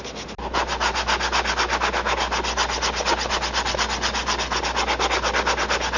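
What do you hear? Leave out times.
Sandpaper on a hand-held sanding block scrubbed rapidly back and forth over scuffed, lotioned boot leather, smoothing it before it is re-dyed.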